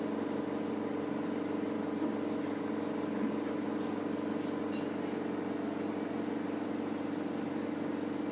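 Steady mechanical hum of background machinery, holding several constant pitches, with a few faint clicks.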